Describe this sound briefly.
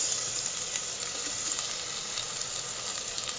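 Sliced onions hitting hot oil in an Instant Pot's stainless steel inner pot on sauté mode: a sizzle that starts suddenly as they go in and holds steady.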